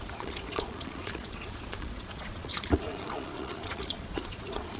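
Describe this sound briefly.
Close-miked eating sounds of instant noodles, fried tofu and rice.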